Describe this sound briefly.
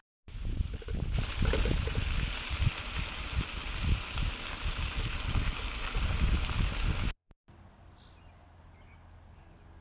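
Wind buffeting the microphone of a camera carried on a moving bicycle.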